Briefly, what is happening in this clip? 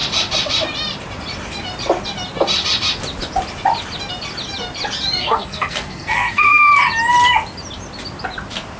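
Young chicks peeping in short, high, wavering chirps scattered throughout, with a domestic hen clucking in lower notes among them.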